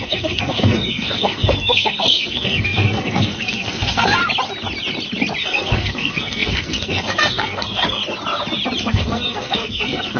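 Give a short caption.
A flock of young chickens feeding alongside ducks, giving many overlapping high peeps and clucks without a break.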